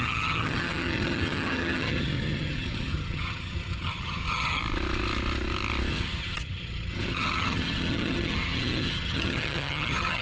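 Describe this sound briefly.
Motocross bike engine revving up and down as the rider races, the pitch rising and falling again and again through shifts and turns. It is heard from a helmet-mounted camera, with a steady rushing haze and scattered short knocks and clatter underneath.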